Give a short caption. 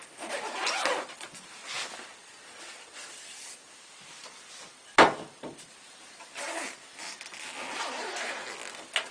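A zipper on a padded fabric backpack being pulled open in a series of long rasping strokes, with fabric rustling as the bag is handled. A single sharp knock.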